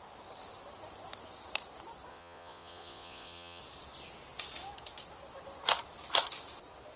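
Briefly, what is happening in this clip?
Airsoft guns firing.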